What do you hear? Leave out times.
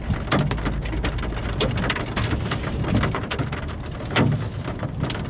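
Rain from a thunderstorm pattering, with many individual drops striking close by as sharp, irregular ticks over a steady wash and a low rumble.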